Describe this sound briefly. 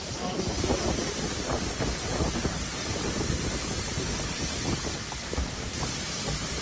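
LSWR T3 class 4-4-0 steam locomotive No. 563 working a train away from the station, heard from its footplate: steady steam hiss and exhaust over a low rumble of the engine and wheels on the track.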